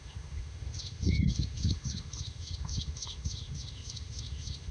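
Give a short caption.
Steady low rumble of wind on the microphone.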